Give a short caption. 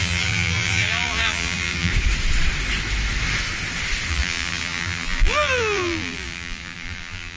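Log-flume water rushing steadily around the log boat in its trough.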